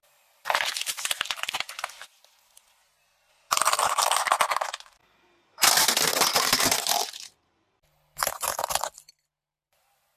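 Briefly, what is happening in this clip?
Objects such as plastic toys and a can of water beads being crushed under a car tyre.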